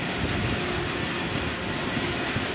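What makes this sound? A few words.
freight train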